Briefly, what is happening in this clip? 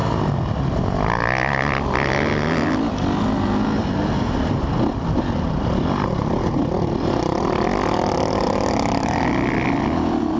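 Dirt bike engine heard close up, revving hard and shifting up through the gears, its pitch climbing and dropping with each shift, with other motocross bikes running close by.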